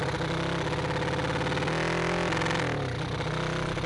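Drag-race motorcycle engine running loud while ridden, its pitch climbing about two seconds in and dropping back about a second later.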